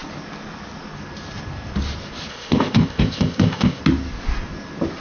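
A quick run of about eight light knocks, roughly five a second, in the middle, with fainter handling sounds around them, from hands and utensils at work during food preparation.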